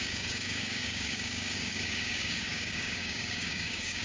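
Adventure motorcycle engine running steadily while riding, with a constant rush of wind noise.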